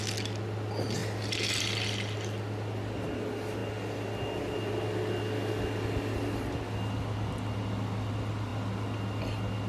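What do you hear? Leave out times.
A steady low hum throughout, with several short rustling, scraping noises of toys being handled on carpet.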